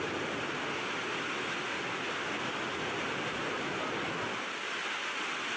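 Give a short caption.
Muddy floodwater of a swollen wadi rushing in a steady, loud torrent.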